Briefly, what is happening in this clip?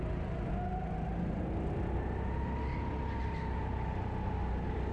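Sodi 270cc single-cylinder four-stroke go-kart engine, heard onboard, revving up and dropping back again and again as the kart accelerates along the straights and lifts for the corners.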